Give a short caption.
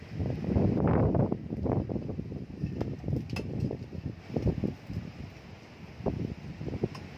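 Wind buffeting the microphone in irregular gusts, with rustling and small crackles from the soil and roots of a bonsai being handled into its pot.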